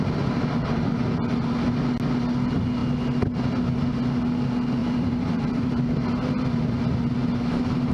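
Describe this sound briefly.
Steady drone of a car driving at road speed, engine and tyre noise heard from inside the cabin, with a constant low hum.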